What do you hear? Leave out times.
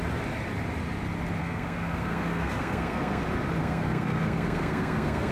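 Road traffic on a wet road.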